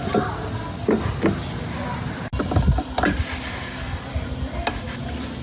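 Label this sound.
ratchet wrench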